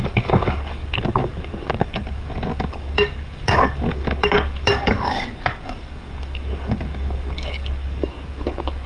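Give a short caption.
Close-up eating sounds: chewing and slurping instant noodles, with scattered sharp clicks of a spoon against the bowl.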